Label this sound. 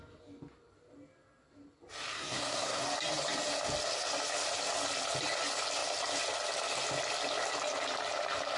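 frying oil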